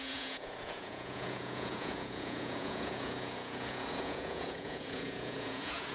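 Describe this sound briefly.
Electric demolition hammer chiselling up old ceramic floor tiles and their cement bed, running loud and continuous with a steady high whine; the tone shifts a few times.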